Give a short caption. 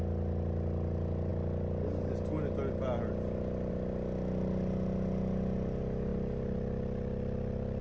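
Earthquake Sound Tremor X124 subwoofer playing a steady deep test tone in free air, with no enclosure, its cone making long excursions.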